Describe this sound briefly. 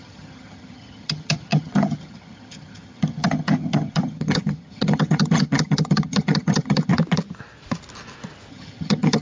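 A thin wooden stick being tapped down into the ground with a hand tool.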